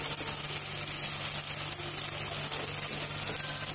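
Chopped vegetables and tomatoes sizzling in ghee in an open aluminium pressure cooker, a steady hiss, with one light click about three seconds in.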